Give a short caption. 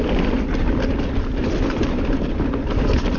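Mountain bike rolling fast down a dirt trail: a steady rush of tyres and wind on the mic, broken by frequent knocks and rattles as the bike goes over bumps.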